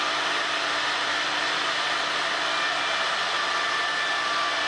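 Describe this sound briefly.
Jobsite table saw running as a board is fed through the blade.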